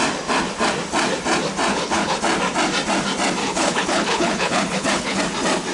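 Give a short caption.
Steam locomotive working under steam.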